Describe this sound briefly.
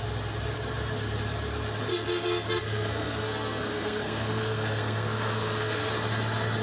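Mitsubishi Fuso cargo truck's diesel engine running in a steady low drone as the loaded truck pulls slowly closer, getting a little louder.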